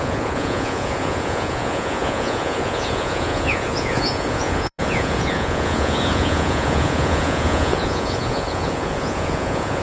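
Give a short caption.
Tropical riverbank ambience: a steady, high-pitched insect trill that pulses evenly, with scattered short bird chirps over an even background rush.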